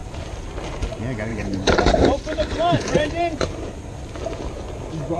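A sharp clatter about one and a half seconds in, then a person laughing, and laughter again near the end.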